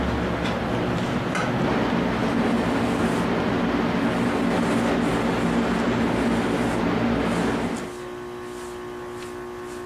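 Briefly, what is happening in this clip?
Workshop room tone: a steady electrical hum under faint noise.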